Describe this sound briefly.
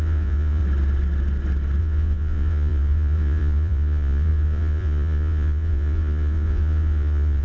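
Aeronca Champ's piston engine and propeller running steadily at takeoff power during the takeoff roll and climb-out, heard from inside the small cabin as a loud, even drone.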